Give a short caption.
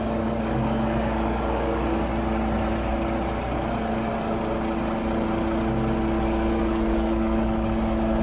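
Diesel engine of a truck-mounted aerial work platform (skylift) running steadily while the boom lifts the basket, a constant hum over a low rumble.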